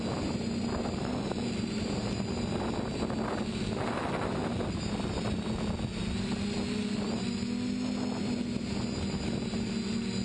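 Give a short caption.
TBS Discovery quadcopter's brushless motors and propellers humming and whining in flight, the pitch rising and dipping slightly with the throttle, heard from the onboard camera with gusts of wind noise on the microphone.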